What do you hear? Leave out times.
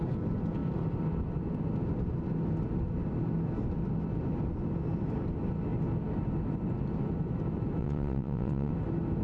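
Airbus A320 jet engines heard from inside the cabin over the wing, running with a steady low hum and constant whine while the aircraft taxis.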